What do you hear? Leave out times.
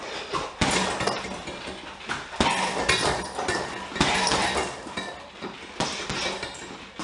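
Boxing gloves punching a hanging heavy bag, sharp thuds coming in quick combinations of several punches with short pauses between them.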